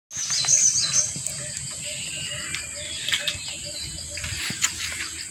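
Outdoor birdsong with a steady insect drone, high chirps in the first second, and a regular run of short low calls about three or four a second.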